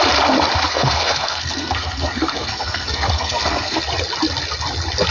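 Water splashing and churning as a man swims through a flowing irrigation canal, with the rush of the canal's current underneath. The splashing is loudest about half a second in.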